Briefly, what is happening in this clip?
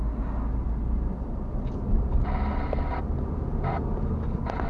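Car cabin noise while driving slowly: a steady low rumble of engine and tyres on the road.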